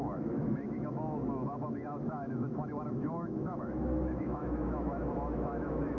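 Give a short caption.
A field of modified stock cars running together on the track, many engines droning and wavering in pitch at once, with crowd voices mixed in. It sounds muffled, with nothing in the highs.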